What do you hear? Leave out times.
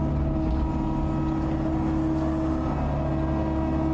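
Hitachi excavator's diesel engine and hydraulics running at steady revs under digging load, heard from inside the cab as a constant drone with a steady whine.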